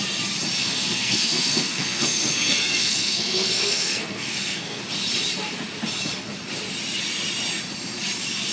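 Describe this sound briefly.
Loaded coal hopper cars of a freight train rolling past, their steel wheels running on the rails in a steady, loud noise that is strongest in the high range, with short clicks now and then.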